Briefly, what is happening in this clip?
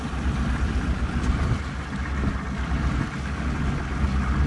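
Yamaha V225 two-stroke V6 outboard running steadily at trolling speed, a low drone, with the hiss of water and wind over it.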